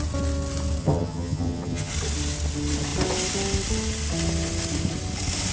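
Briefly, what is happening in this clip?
Beef burger patties sizzling on the hot grates of a gas grill, a dense steady hiss full of small crackles and pops.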